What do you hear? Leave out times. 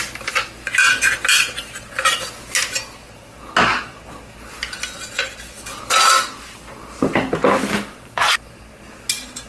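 A sheet-metal hard-drive cage being unscrewed and handled: irregular metal clicks, clinks and rattles from the screwdriver, screws and steel bracket.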